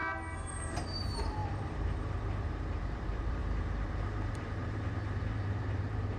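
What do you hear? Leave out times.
Diesel locomotive running with a steady low engine rumble as it moves slowly through the rail yard.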